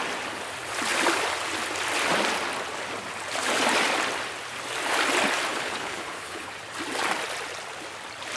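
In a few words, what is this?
lake waves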